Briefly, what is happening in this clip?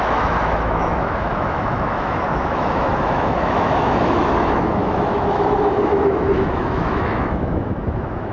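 Motorway traffic going by: lorries and cars passing at speed, their tyre roar and engine noise swelling and easing as each vehicle goes past.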